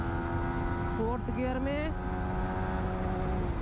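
Yamaha MT-15 V3's 155 cc single-cylinder engine running at high revs under hard acceleration, heard over heavy wind rush. Its steady tone dips briefly near the end as the bike shifts up from fourth to fifth gear.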